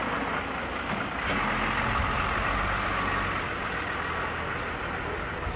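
Lorry's diesel engine running slowly close by, with the rumble of the cars behind it; the sound swells a little about one and a half seconds in.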